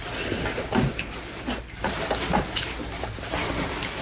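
Close-up eating sounds: chewing and wet mouth smacks from a mouthful of rice and curry eaten by hand, with two sharp smacks about a second in and about two and a half seconds in, over a steady background hiss.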